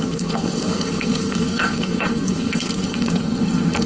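Sliced garlic tipped into oil in a nonstick wok and starting to fry, a steady sizzle with a low hum under it. A few sharp clicks come near the middle as pieces drop onto the pan.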